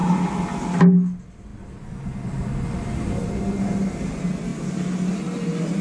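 A single sharp racquetball smack about half a second in, over a steady low hum.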